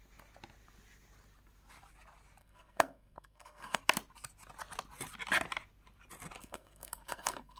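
Small cardboard watch box being handled and opened. Starting about two and a half seconds in comes a run of sharp clicks, scrapes and paper rustles as the box is worked open and the watch slides out.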